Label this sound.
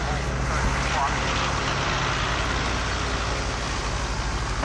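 engine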